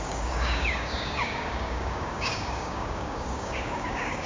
Maintenon, France - Crows war
This is the second time I put a recorder in this wood. As it's private, nobody is going here. Crows and jackdaws live on an elevated tree. Every evening, quite early, these birds talk about their day. I put a recorder, hidden, on an abandoned trunk. There's less cars than yesterday as everybody is sleeping after the too fat Christmas repast. It was the quite only and last chance to record the birds. Unfortunately, a long painful plane... This is the crows war, every early evening in winter it's like that. There's no other moment as this in daylight times, groups are dislocated in the fields, essentially to find food.